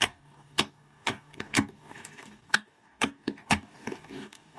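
Fingers poking and pressing clear green glitter slime (Green Apple Goo) in a jar, making sharp sticky pops and clicks about twice a second.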